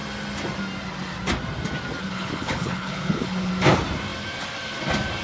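Peterbilt 310 garbage truck idling with a steady hum, while the Heil rear loader's hopper gives several sharp metal clanks as recycling carts are worked at the back; the loudest clank comes about two-thirds of the way through.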